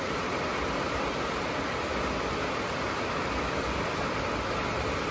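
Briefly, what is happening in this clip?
Heavy rain pouring onto a corrugated metal roof and the ground: a steady, dense hiss.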